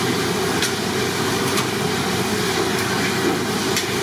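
Steady roar of a busy street-side tiffin kitchen, with a few sharp clicks of a metal spoon working idli batter onto a cloth-lined steaming plate.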